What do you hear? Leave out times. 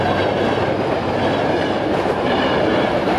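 Passenger coaches rolling past close by.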